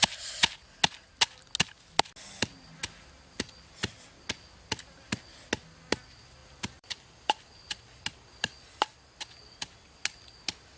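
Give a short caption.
Wooden pestle pounding in a wooden mortar.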